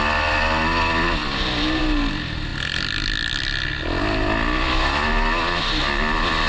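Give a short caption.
Motocross bike's engine heard from a camera mounted on the bike, revving up and falling back again and again as the rider accelerates and shifts over rough ground.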